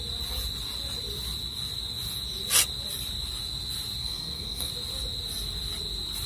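An insect trilling in one steady high tone, with one sharp click about three seconds in.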